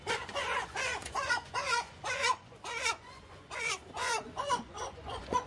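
Desi chickens squawking and clucking as they are caught and held by the legs, in a rapid series of short calls, several each second.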